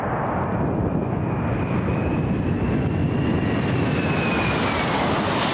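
Four turbofan engines of a C-17 Globemaster III landing and rolling past: a loud, steady rush of jet noise with a whine that slowly rises in pitch and then falls as the aircraft goes by.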